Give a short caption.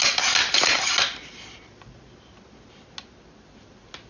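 Black plastic fixing clamp of a Buggy Board Maxi saddle being handled and snapped back into position on its aluminium stem.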